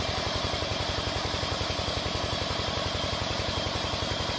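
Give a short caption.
Sawmill band saw running and cutting through a large timber beam.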